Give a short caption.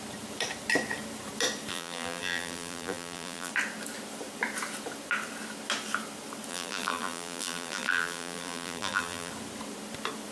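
A metal spoon clinking and scraping against a measuring cup and a glass mason jar while sticky sourdough starter is spooned out and poured. Irregular taps and clicks.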